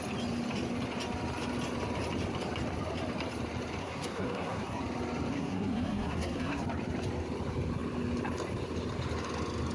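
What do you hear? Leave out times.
Doosan excavator's diesel engine running under load as it digs and dumps buckets of soil into a tractor trolley.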